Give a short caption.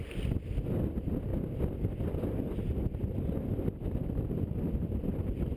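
Steady rumble of wind buffeting the microphone, with water rushing and foaming along the hull of a sailboat heeled over and sailing fast.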